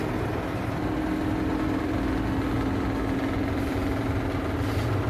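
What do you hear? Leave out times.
Steady machine hum with a low rumble beneath one held tone, and a few faint ticks.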